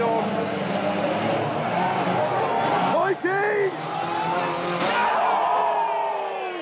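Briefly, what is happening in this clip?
Banger-racing cars running on the track, with engines revving and tyres squealing, mixed with the voices of spectators close to the microphone.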